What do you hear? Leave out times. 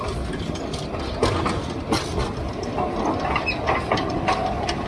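Narrow-gauge train running along the track, heard from aboard: a steady low rumble with frequent irregular clicks and rattles from the wheels and carriage.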